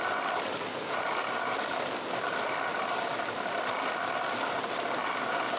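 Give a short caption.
A rattling old bicycle being ridden, heard from on the bike: loose parts rattle with sharp clicks here and there while the chainguard scrapes, the scraping coming and going in short stretches.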